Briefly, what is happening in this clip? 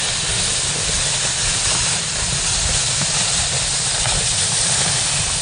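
Outdoor wind on an open snowfield: a low, uneven wind rumble on the microphone over a steady hiss.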